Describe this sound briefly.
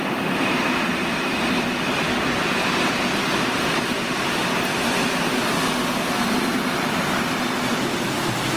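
Diesel locomotive running past at close range hauling tank wagons: a steady engine drone.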